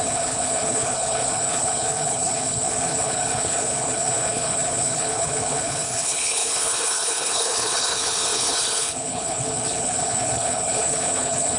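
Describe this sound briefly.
Wood lathe running with a steady whine while a flat turning tool cuts the spinning wooden top body, in several stretches of scraping hiss.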